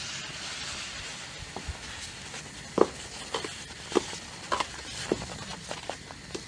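Granulated sugar poured into a pot of boiling minced figs, heard as a soft hiss, followed by several sharp knocks and clinks.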